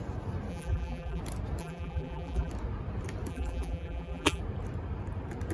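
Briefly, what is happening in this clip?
Handling noise from a leather sling bag and its metal strap hardware: scattered light clicks and rattles.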